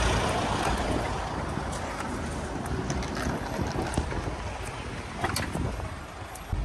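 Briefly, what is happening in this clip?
Wind buffeting the microphone over outdoor traffic noise.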